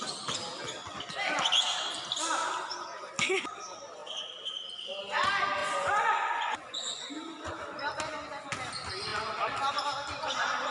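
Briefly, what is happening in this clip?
Basketball dribbling and bouncing on a hard court, the thuds echoing in a large covered hall, with players shouting to each other during play.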